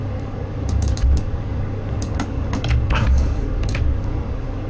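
Scattered clicks of a computer keyboard and mouse, in small clusters, with a brief hiss a little past the middle.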